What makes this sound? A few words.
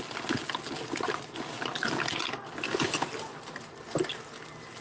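clicks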